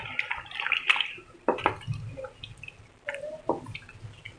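Chicken pieces in a thin, watery gravy being stirred in a cooking pan with a wooden spatula: irregular wet squelching and slopping, with a couple of sharp knocks against the pan.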